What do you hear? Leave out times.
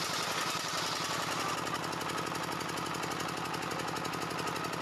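Homemade table saw with a 24-inch circular blade ripping a long timber beam lengthwise, with a steady cutting hiss over the machine's fast, even running beat.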